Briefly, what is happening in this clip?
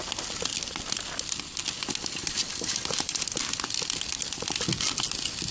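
Freshly lit wood fire crackling in a fire stand made from a car wheel rim, with dense small pops and snaps.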